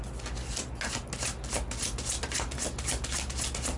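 A deck of tarot cards being shuffled by hand: a steady run of quick, soft card slaps and riffles, several a second.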